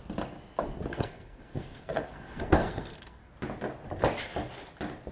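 Irregular metallic clanks and knocks, about one or two a second, as the top ends of corrugated Colorbond steel roof sheets are bent up with pliers, the thin sheet flexing and rattling.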